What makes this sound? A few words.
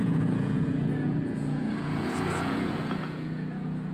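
motorcycle engine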